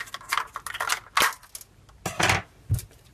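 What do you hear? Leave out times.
A small knife scraping and cutting clear tape off the hard plastic underside of a die-cast model car, the tape rustling and scratching in short, irregular strokes.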